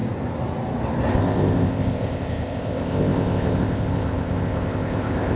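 Class 37 diesel locomotive's English Electric V12 engine idling with a steady low rumble.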